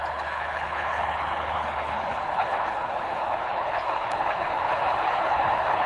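ČD class 754 'Brejlovec' diesel-electric locomotive hauling passenger coaches as it approaches, its engine a low hum under the noise of wheels on the rails, growing steadily louder.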